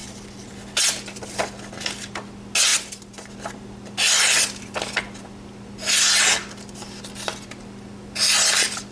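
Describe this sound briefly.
Swiss Tech Leicht D2 fixed-blade knife slicing through paper in repeated strokes.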